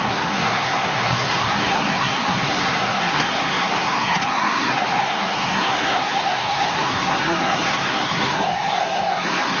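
Stadium crowd cheering steadily after a championship-winning final out. Several short, steady whistle-like tones sound over it in the second half.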